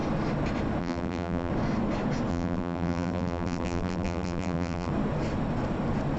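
Crayola felt-tip marker rubbing back and forth on paper as an area is coloured in: a continuous run of short, soft scratchy strokes, several a second.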